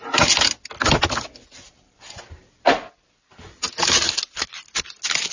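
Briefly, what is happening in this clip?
Rummaging in a refrigerator: plastic bags rustling and crinkling among clicks and knocks of containers and a drawer.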